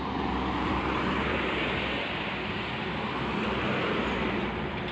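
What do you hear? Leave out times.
Heavy diesel goods trucks passing close on a highway. The engine drone and tyre noise swell as each truck approaches and fade as it goes by, over several passes with abrupt cuts between them.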